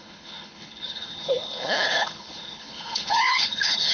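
A toddler's brief high-pitched babbling: a soft sound about halfway through, then a rising squeal near the end, just after a sharp click.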